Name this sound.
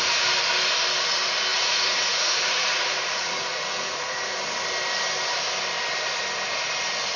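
jet engine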